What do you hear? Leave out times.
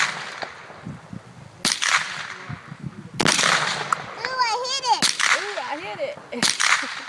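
Gunshots from an AR-15 rifle fired one shot at a time.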